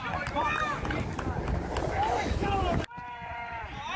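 Players' shouts and calls across a football pitch, mixed with outdoor background noise. The sound cuts off abruptly about three seconds in and gives way to a quieter stretch with a clearer voice.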